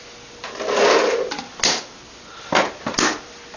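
Reusable rubber paintballs (reballs) poured from a pod into an Empire Prophecy paintball loader, rattling in for about a second, followed by three sharp clicks as the loader and marker are handled.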